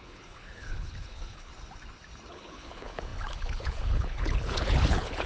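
Shallow seawater sloshing and lapping around a wader's legs, growing louder about three and a half seconds in.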